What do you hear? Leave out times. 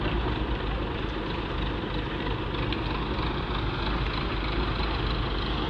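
Diesel engine of an old concrete mixer truck running steadily at idle with a rough, knocking note, slowly getting a little louder.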